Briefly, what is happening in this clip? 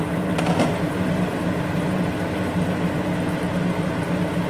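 A steady low mechanical hum, with a few light metallic clinks of a ladle against a steel cooking pot as a curry is stirred.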